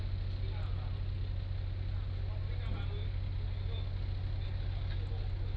Road Construction, Dogs barking